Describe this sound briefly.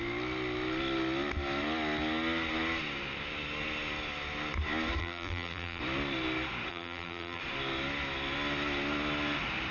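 Pit bike engine revving up and down as it is ridden over a dirt trail, with the pitch rising and falling.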